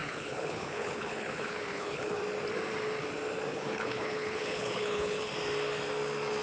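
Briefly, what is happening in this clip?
Electric immersion blender running steadily in thick haleem porridge, puréeing the cooked grains and lentils smooth.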